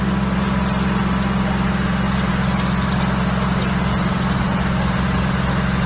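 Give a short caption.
Antique tractor engine running at a steady speed, powering a Foley Belsaw M14 circular sawmill whose blade is spinning free, not yet in the log.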